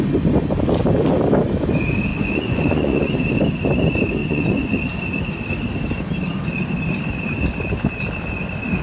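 Indian Railways passenger train running, heard from outside the side of the moving coach: steady rumble and rush of the wheels and wind. From about two seconds in, the steel wheels squeal on the rails in one steady, high-pitched tone.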